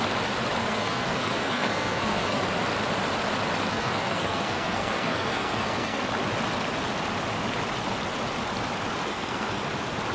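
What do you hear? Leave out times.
Rocky creek running with snowmelt.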